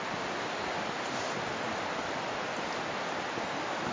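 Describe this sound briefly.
Running creek water: a steady, even rushing hiss with no breaks or changes.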